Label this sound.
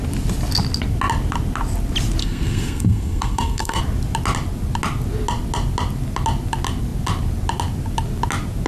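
bottle tapping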